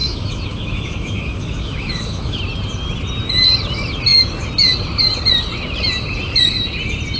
El Polin Spring, Presidio of San Francisco - Dawn Chorus
Dawn chorus at El Polin Spring in the Presidio of San Francisco, an urban national park. I recorded six channels, this sample is from the front stereo pair, MKH 20s on a Jecklin disk with Rycote ball gags.
San Francisco, CA, USA, 8 April 2012, 06:45